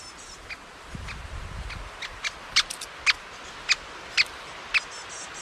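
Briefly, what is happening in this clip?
Great spotted woodpeckers calling.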